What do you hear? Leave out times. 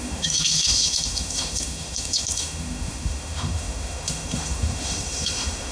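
Bearded dragon biting and chewing lettuce leaves.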